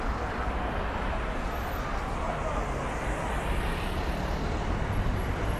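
Steady city road traffic noise: a continuous rumble of passing vehicles.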